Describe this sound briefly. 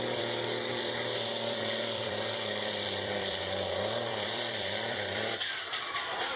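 Farm tractor's diesel engine running flat out under load while pulling a weight-transfer sled, a loud steady drone.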